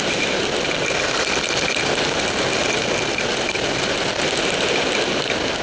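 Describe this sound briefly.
Steady rush of wind over a helmet-mounted camera during a downhill ski run, mixed with the skis sliding on snow.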